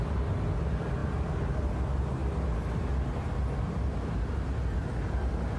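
Steady low rumbling outdoor noise with no distinct events.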